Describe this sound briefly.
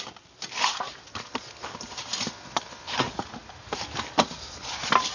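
Irregular knocks and clicks.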